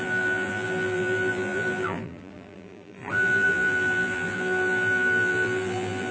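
Stepper motors of a DIY CNC router driving the lengthened Y axis on its 20 mm-pitch screws in two rapid moves. Each time the whine glides up as the motors accelerate, holds one steady pitch with a hiss above it, and glides down as they slow to a stop. The first move stops about two seconds in and the second starts about a second later.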